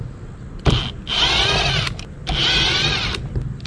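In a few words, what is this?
cordless drill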